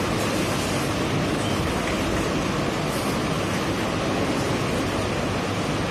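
Steady, even background hiss of the room, with faint scratches of chalk on a blackboard as words are written.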